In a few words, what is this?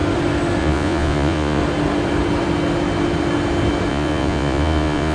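crane hoist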